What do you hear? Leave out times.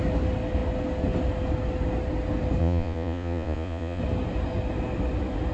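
Running sound inside a JR E231 series 900-number electric commuter train (set MU1) travelling at speed: a steady rumble of wheels on rail with an even whine running underneath. A few sharp knocks come from the track.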